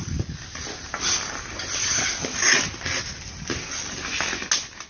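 Ice-hockey skate blades scraping the ice and hockey sticks knocking on the ice and puck, with one sharp clack near the end.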